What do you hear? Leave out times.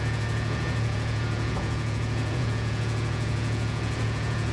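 Diesel railcar's engine running with a steady low drone, a couple of faint steady whines above it.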